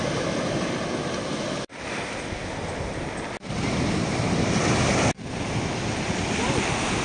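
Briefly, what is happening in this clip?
Sea surf breaking and washing up the shore, with wind rumbling on the microphone. The sound breaks off abruptly a few times where the recording is cut.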